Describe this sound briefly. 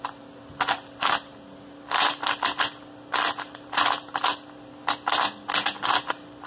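MF3RS3 M 3x3 speedcube, freshly tensioned and lubed, turned fast through a timed solve: runs of quick plastic clacks from the layers turning, broken by short pauses.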